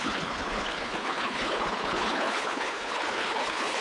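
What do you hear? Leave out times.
Shallow, fast-flowing river.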